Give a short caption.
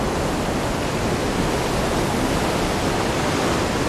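Storm ambience of steady wind, rain and surf washing in, swelling gently in and out.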